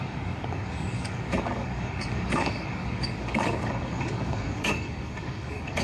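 Playground seesaw rocking up and down, with a short sharp mechanical sound about once a second, five in all, over a steady low background rumble.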